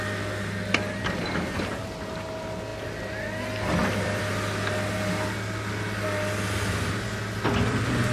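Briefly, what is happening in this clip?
Close-up backhoe running steadily while dumping its bucket.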